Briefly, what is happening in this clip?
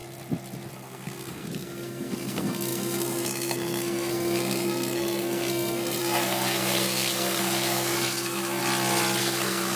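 Log lathe machinery running with a steady mechanical drone and a few sharp knocks.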